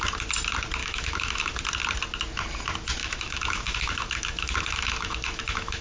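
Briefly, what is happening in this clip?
Fast touch-typing on a custom mechanical keyboard with Novelkeys Cream linear switches lubed with PTFE powder, blank POM keycaps and a layered POM case.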